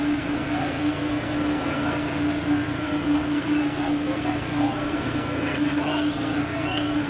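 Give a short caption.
Fire engine running at the scene with a steady, even hum, over indistinct voices of firefighters talking.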